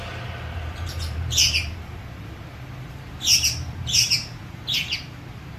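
A young pet parrot chirping: four short, high chirps spaced about a second apart, over a faint low hum.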